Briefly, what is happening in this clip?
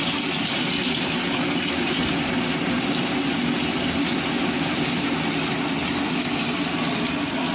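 Cut vegetables frying in hot oil in a kadai: a steady sizzle, broken by two short gaps.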